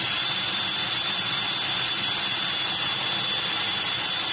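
Countertop blender switched on, its motor starting abruptly and then running steadily at full speed with a thin high whine, grinding dry bread into fine crumbs.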